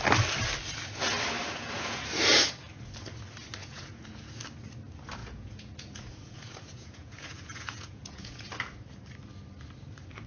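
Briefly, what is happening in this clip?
Trading-card pack wrappers being torn open and crinkled.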